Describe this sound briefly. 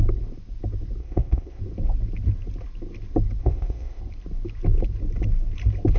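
Low wind rumble on the microphone, with irregular clicks and knocks of a conventional fishing reel being cranked hard to wind a hooked fish up from about 400 feet.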